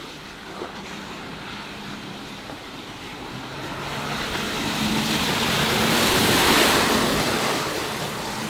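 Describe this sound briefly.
Land Rover Defender driving slowly off-road.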